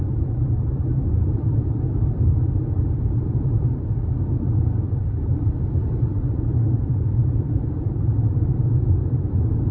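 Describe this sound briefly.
Steady low rumble of road and tyre noise heard inside a car cabin while driving at highway speed.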